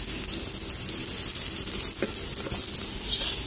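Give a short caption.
Sliced beetroot, carrot and onion sizzling in oil in a frying pan, a steady hiss, while a spatula stirs them, knocking and scraping against the pan in short irregular clicks.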